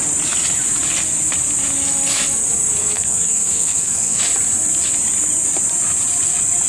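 Steady, high-pitched drone of an insect chorus, with a few brief rustles over it.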